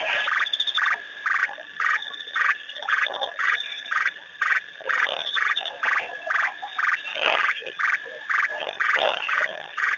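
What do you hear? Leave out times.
A chorus of frogs calling.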